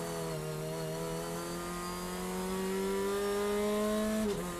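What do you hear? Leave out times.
VW Fun Cup race car's engine, heard from inside the cockpit, revving up through the gears with a sudden pitch drop at each upshift.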